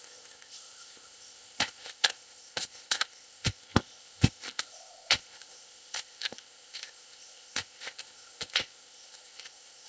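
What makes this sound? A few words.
chopping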